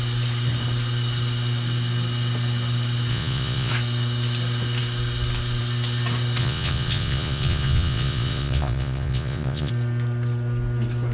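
A steady low hum with fainter steady overtones. A high, even whine sounds over it from the start and stops about eight and a half seconds in, and faint light clicks are scattered through.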